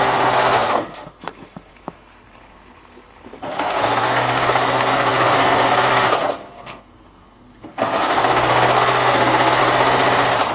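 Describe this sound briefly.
Electric sewing machine stitching a seam through patchwork fabric.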